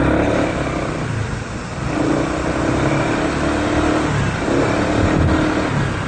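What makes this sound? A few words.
scooter engine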